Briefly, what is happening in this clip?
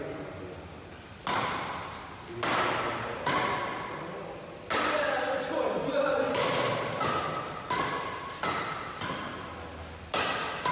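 Badminton rally.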